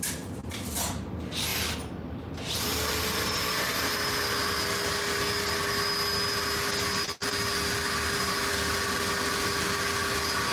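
A few short knocks of handling, then a small power tool motor running steadily for about eight seconds with a constant whine, stopping just before the end.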